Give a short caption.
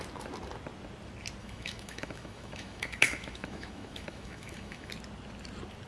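Cat crunching dry kibble.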